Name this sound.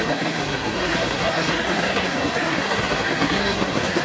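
freight train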